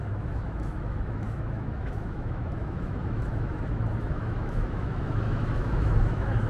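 Street traffic going by on a busy city avenue, a steady rumble of engines and tyres that grows louder toward the end as vehicles pass close.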